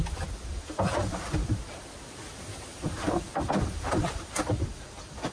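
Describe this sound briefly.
Wooden roofing boards being handled and set onto a pole rafter frame: scattered knocks and scrapes of wood on wood.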